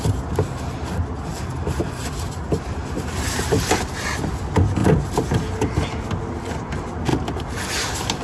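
Gloved hands fitting and twisting a headlight's HID ballast into its housing: scattered short plastic clicks and knocks from handling the parts, over a steady low background noise.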